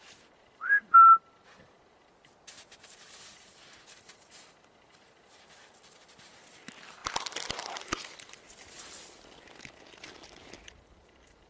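A loud two-note whistle about half a second in, a quick up-and-down note then a short held one, a person whistling to a dog. After it come scattered rustling and crackling among spruce branches and snow, heaviest about seven seconds in.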